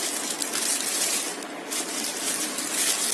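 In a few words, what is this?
plastic wrap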